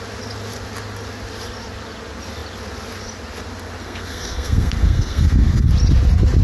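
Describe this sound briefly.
Honey bees buzzing around the hive entrances, a steady hum.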